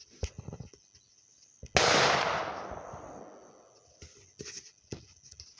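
A single gunshot about two seconds in: a sharp crack followed by a long echoing decay of about two seconds. A few fainter knocks come before and after it.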